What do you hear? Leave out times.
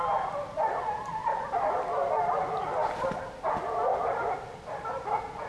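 A pack of boar-hunting hounds baying, many voices overlapping in a continuous chorus.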